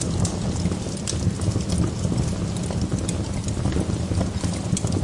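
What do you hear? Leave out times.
Wood log fire in an open fireplace crackling: irregular sharp snaps and pops, a few louder than the rest, over a low steady rumble.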